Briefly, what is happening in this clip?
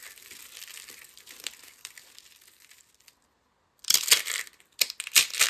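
Handfuls of broken hard soap pieces squeezed and crumbled between the fingers: crisp crunching and crackling.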